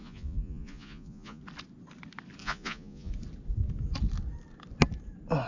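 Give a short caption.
Footsteps on a concrete roof slab, with scattered knocks and rustles from a handheld camera being moved about.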